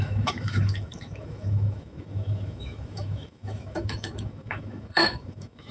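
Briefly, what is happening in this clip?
Serving spoon clinking and scraping against a clay handi pot and a small bowl as pieces of mutton feet and soup are ladled out, with soft dribbling of liquid between. The knocks come irregularly, two of them loud.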